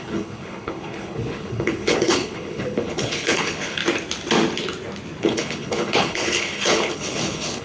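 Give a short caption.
Cardboard pizza box being handled and opened: scattered taps, scrapes and rustles of cardboard.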